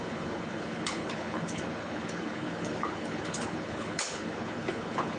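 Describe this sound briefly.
Cordless drill working at a stripped hex-head screw in a DeWalt planer's cutter head, trying to dig it out.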